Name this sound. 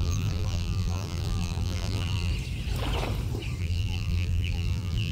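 bird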